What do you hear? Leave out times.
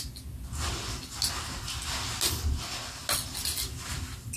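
LEGO plastic bricks clicking and rattling as pieces are picked up and pressed together: a scatter of irregular sharp clicks.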